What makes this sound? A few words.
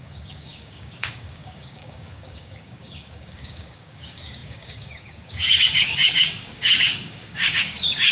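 bird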